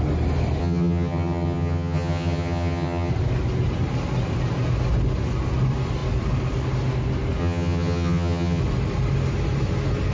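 Truck engine running at a steady speed while driving, heard from inside the cab as an even low drone with road noise.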